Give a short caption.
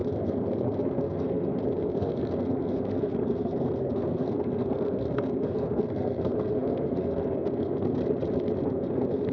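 Steady wind buffeting and road rumble picked up by a camera riding on a road bicycle in a group ride.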